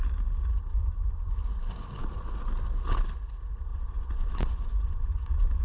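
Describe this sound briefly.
Ride noise from an iScooter E9D electric scooter under way.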